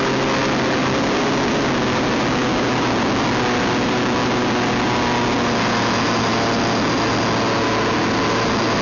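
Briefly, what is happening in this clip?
Electric motor and pusher propeller of a Multiplex Funjet Ultra RC plane in flight, heard from its onboard camera: a steady motor whine under heavy wind rush.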